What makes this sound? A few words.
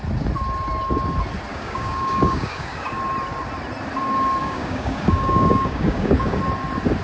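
reversing alarm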